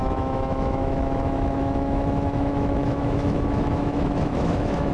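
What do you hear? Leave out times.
Suzuki GSX-R 750's inline-four engine running at highway speed, heard from the saddle under heavy wind rush on the microphone.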